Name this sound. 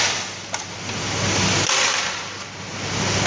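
labeling machine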